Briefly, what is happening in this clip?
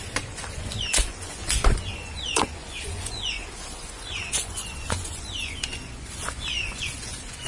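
Small birds chirp repeatedly throughout, and a chicken clucks a couple of times.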